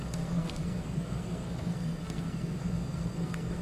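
Steady low background hum with a few faint, light clicks of a small Phillips screwdriver turning out the tiny screws of a laptop screen panel.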